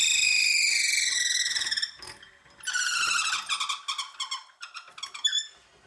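Twist drill bit squealing as it bores into the end of a wooden handle spinning on a wood lathe: a high whistling squeal that slides slowly down in pitch. It breaks off about two seconds in, returns lower about a second later, and dies away in short chirps near the end as the bit comes out of the hole.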